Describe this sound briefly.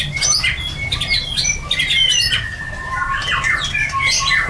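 White-rumped shamas calling and singing. A busy, varied run of chirps, rapid trills and whistles.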